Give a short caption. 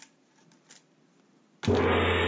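A few light clicks and taps as the plastic toy nunchaku is set down on its card.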